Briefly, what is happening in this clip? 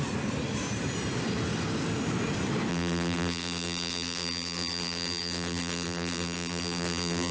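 Freight train of intermodal cars carrying trailers and containers rolling past on a curve: steady rumble and clatter of wheels on rail.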